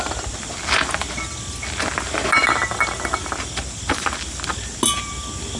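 Metal aerosol cans and a torch gas cylinder clinking and knocking as they are picked up off a steel frame and set down, about four knocks, the loudest about two and a half seconds in, some with a short metallic ring.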